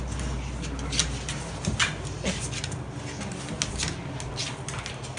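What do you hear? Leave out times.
Dogs' claws clicking and scuffling on a wooden floor as bulldogs shift about: a scatter of short sharp clicks.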